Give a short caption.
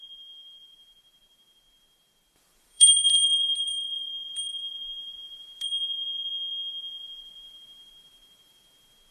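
Brass suzumushi furin, a Japanese wind chime, ringing.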